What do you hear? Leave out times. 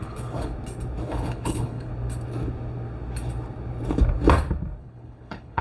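Kitchen knife cutting through a green bell pepper and knocking on the cutting board: a series of soft clicks and knocks.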